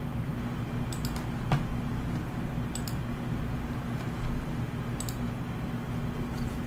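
A few scattered clicks of a computer mouse and keyboard, the sharpest about one and a half seconds in, over a steady low hum.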